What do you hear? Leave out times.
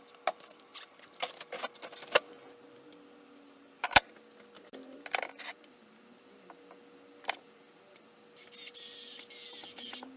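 Knocks and clicks of a small motor being handled and clamped to a bench.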